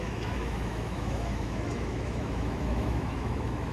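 Busy city street ambience: a steady rumble of road traffic with indistinct voices of passersby.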